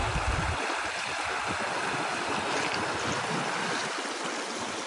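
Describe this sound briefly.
A river flowing, a steady rush of water.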